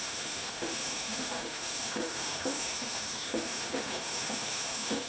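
Kitchen tap running a steady stream of water onto chickpeas in a stainless steel colander in a steel sink. Short soft knocks recur about every half second as a hand stirs the chickpeas under the water.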